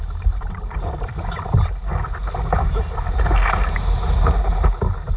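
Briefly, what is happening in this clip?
Wind buffeting the microphone over water rushing and splashing around an outrigger canoe riding through surf, with many short sharp splashes and knocks along the way.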